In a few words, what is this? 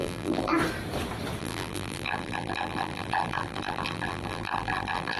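metal bracket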